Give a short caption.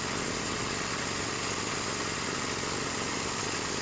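Homemade petrol-engine bandsaw mill running steadily as its blade cuts through a spruce log, a constant hissing noise.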